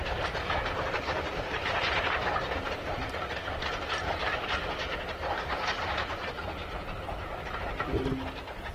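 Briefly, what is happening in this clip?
Bulleid Battle of Britain class steam locomotive 34070 Manston working hard with a train of coaches: a fast, steady stream of exhaust beats over the rumble and clatter of wheels on rail.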